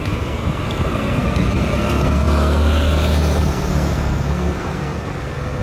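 A motor vehicle drives past close by, its engine rumble growing louder to a peak about halfway through and then fading away.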